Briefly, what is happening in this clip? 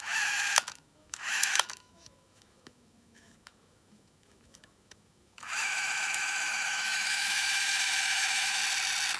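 Pentacon Pentaka 8 cine camera's spring-wound clockwork motor running the film transport with a steady mechanical whir.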